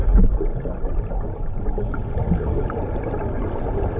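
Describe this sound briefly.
Scuba diving underwater, heard through a camera's waterproof housing.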